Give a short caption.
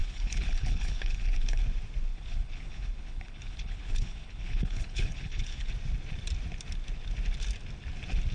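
Enduro mountain bike rolling fast down a rough dirt and gravel trail: tyre and ground noise with rattles and knocks from the bike over bumps, and low wind rumble on the camera microphone.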